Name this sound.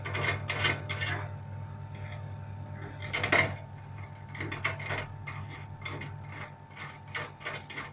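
metal parts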